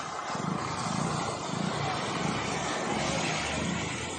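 Steady hiss of rain and splashing floodwater, with the low engine rumble of an Ashok Leyland bus wading through the flooded road.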